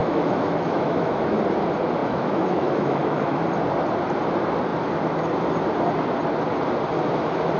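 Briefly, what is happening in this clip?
Model train running along layout track: a steady rumble of wheels and motor from the locomotive and its wagons, over even background noise.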